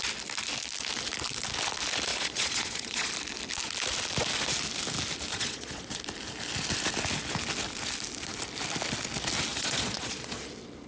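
Plastic bubble wrap being pulled apart and unwrapped from a graded coin slab, crinkling with many sharp crackles. The rustling dies away about ten seconds in.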